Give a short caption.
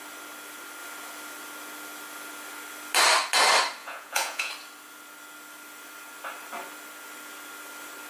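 Kitchen knife knocking against a bowl while cherries are cut open.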